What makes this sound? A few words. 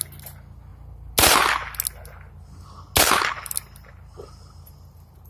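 revolver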